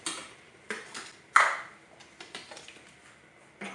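A few light clinks and knocks of metal kitchenware, with one louder ringing ping about one and a half seconds in.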